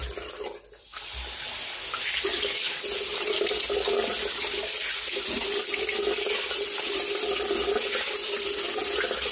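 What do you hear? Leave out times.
Water running from a tap into a bathroom sink while a face is rinsed of foaming cleanser, with irregular splashes as water is scooped onto the face.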